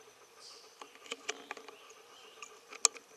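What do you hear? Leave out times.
Light rustling and scattered clicks.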